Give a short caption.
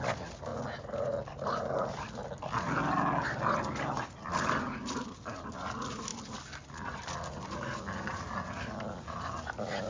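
Boston terrier puppies play-growling continuously as they tug at a chew ring between them. It is playful tug-of-war growling, not aggression.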